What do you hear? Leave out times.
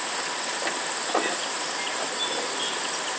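Steady, high-pitched chorus of trilling insects, unbroken throughout, with a few faint knocks now and then.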